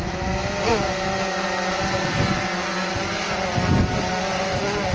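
Quattro X quadcopter's electric motors and propellers whining in flight: several steady tones that shift in pitch as the motors change speed, with a quick rise about a second in. Wind gusts buffet the microphone underneath.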